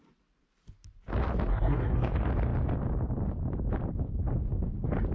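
Wind buffeting the camera microphone: a loud, low rumble that starts suddenly about half a second in and keeps going steadily.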